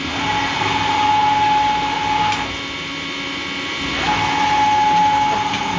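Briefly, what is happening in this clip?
Bridgeport Torq-Cut CNC milling machine's DC servo drive jogging the table along the Y axis.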